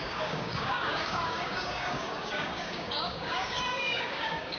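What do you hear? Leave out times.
Live game sound of high school basketball in a crowded gym: the ball bouncing on the hardwood floor in sharp knocks, over a steady din of crowd voices and shouts echoing in the hall.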